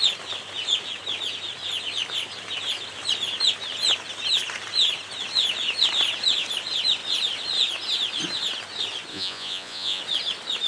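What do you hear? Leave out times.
A large flock of young chicks peeping.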